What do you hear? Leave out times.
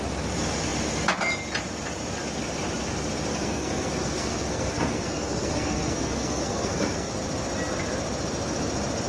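Diesel locomotive engine running with a steady low rumble.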